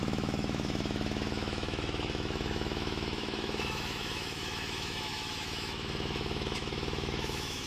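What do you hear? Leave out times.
Homemade engine-driven table circular saw running steadily while its blade rips waru wood planks. The cutting noise swells and eases several times as each board is fed through.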